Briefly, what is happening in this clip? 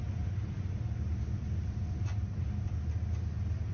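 Steady low rumble heard inside the cabin of a Boeing 787-10 airliner taxiing with its engines at low power, with a thin steady whine above it and a few faint clicks.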